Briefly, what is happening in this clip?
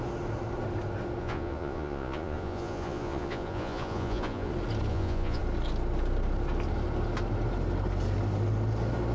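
Cabin noise of a Ford Bronco on the move.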